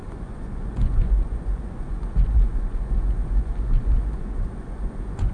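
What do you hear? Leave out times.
Low rumble of a car driving on the road, heard from inside the cabin.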